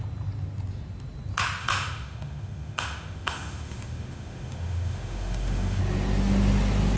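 Sharp plastic clicks from a toy excavator's arm and bucket being worked by hand: four single clicks, then a quick run of about five near the end, over a steady low hum.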